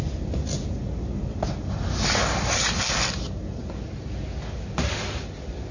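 A sharp click, then scratchy rustling for about a second, then a shorter scrape near the end, over a low steady hum.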